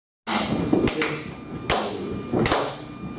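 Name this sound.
hand clapping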